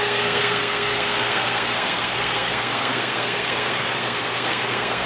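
Steady rushing noise with no breaks, like running water or moving air, and a faint steady hum that stops about a second in.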